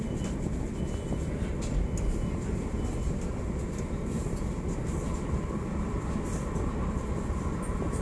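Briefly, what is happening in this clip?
Coupled pair of PCC trams running along the track, heard from the driver's cab: a steady low rumble of wheels on rail with occasional sharp clicks.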